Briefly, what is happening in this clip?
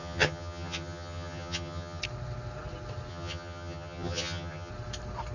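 Close-up eating sounds: wet chewing and lip-smacking clicks at irregular intervals, with now and then a sharper click or tap, over a steady low hum.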